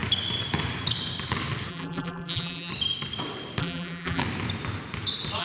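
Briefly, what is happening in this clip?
Basketball game sounds in an echoing gymnasium: sneakers squeaking on the hardwood floor.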